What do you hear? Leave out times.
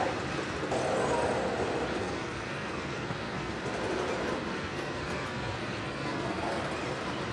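Loaded coal hopper wagons rolling steadily past on a curve.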